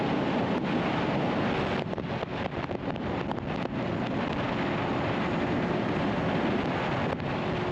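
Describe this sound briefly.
Heavy wind rushing over a motorcycle rider's microphone at road speed, with the motorcycle's engine droning steadily underneath.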